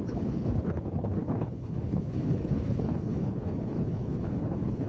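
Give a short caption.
Wind buffeting a phone's microphone on a moving motorcycle: a loud, steady low rumble.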